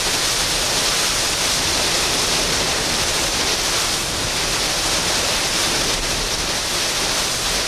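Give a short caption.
Heavy wind-driven rain and strong thunderstorm winds: a loud, steady rush with a low rumble of wind buffeting the microphone.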